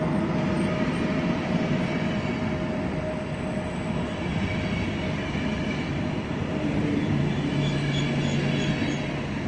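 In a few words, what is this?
train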